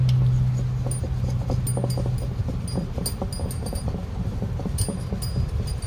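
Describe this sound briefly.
Hand-held tyre patch stitcher rolled over a repair patch inside a car tyre, its serrated wheel clicking in quick, irregular ticks.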